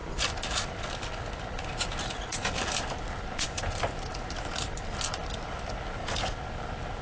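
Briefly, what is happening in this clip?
Electrical wires and clear plastic wire connectors being handled in a plastic junction box: scattered small clicks and rustles.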